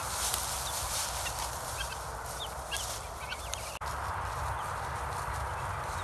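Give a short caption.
A flock of 15-week-old guinea fowl calling softly as they move through dry grass and brush, with scattered crackles of dry stems and a steady low rumble throughout.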